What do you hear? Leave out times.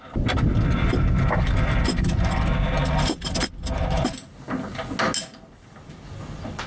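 A few scattered clicks and knocks of metal parts being handled at a three-jaw lathe chuck.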